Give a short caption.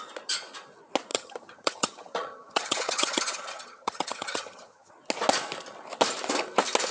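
Bare-fisted punches landing on a hanging heavy bag in quick runs, with the bag's chain and metal frame clanking at each hit.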